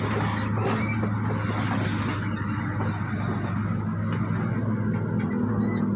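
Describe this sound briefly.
Backhoe's diesel engine running steadily with a low hum while the bucket shoves a felled coconut palm trunk.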